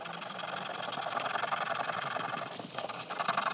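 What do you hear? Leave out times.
Abrasive pad scrubbing carbon deposits off a forged aluminium piston crown wet with lubricating spray.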